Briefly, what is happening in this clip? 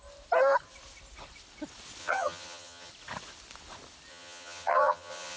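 Dogs barking: about a dozen short, pitched barks that rise and fall.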